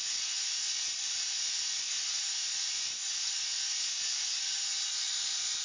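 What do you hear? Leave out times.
A belt grinder's abrasive belt grinds a steel knife blade with a loud, even hiss.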